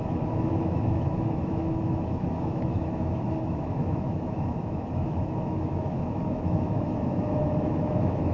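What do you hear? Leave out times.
MAZ truck crane under way on the road: steady engine drone and road noise with a faint hum, unbroken throughout.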